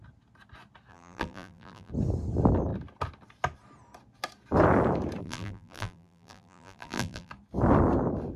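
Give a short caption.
Plastic parts of a Bodum coffee grinder's housing rubbing and clicking as they are worked into place by hand, with a few sharp clicks.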